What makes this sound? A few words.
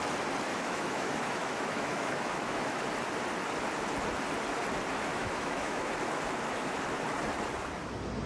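stream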